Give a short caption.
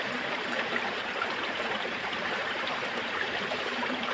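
A small, shallow stream running over rocks: a steady, continuous rush of water.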